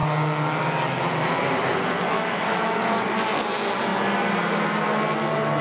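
Several compact tuner race cars' engines running hard together on the track, their overlapping engine notes gliding up and down in pitch as the cars pass.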